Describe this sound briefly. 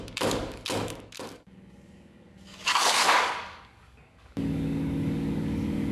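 Light metallic clinks, taps and scrapes as a thin sheet-metal chape is fitted onto the tip of a leather-covered sword scabbard, in several short stretches that start and stop abruptly.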